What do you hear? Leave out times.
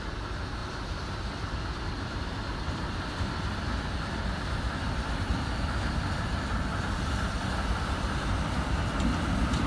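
ChME3 shunting diesel locomotive running under its six-cylinder diesel engine as it rolls past.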